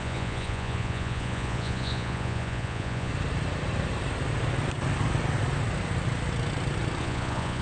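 Street traffic noise with motorbikes going by, over a steady low rumble.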